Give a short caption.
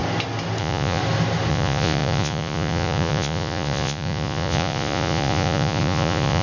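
Steady hum of running kitchen machinery: a low drone with a couple of higher held tones, with a few light clicks and taps on top.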